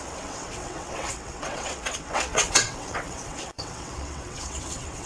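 Sliced button mushrooms tipped into a pot of cooking chicken, giving a quick run of soft knocks and taps about one and a half to two and a half seconds in, over a low steady hum.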